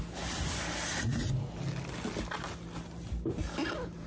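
Packaging being handled as a small appliance is pulled from its cardboard box: a rustling scrape of cardboard and plastic, then a few short sharp knocks and crinkles.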